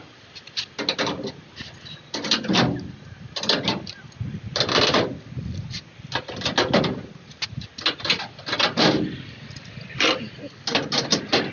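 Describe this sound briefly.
Hand work on the bus's sheet-metal battery-box panel as it is unfastened and taken off.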